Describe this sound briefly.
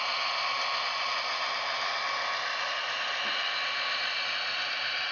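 H0-scale Roco TEE RAm diesel railcar model running past on its track: the steady mechanical whir of its motor, gears and wheels on the rails, with a thin steady high whine.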